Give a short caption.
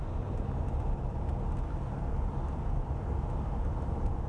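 A car driving at a steady speed, heard from inside the cabin: engine and road noise as an even low rumble.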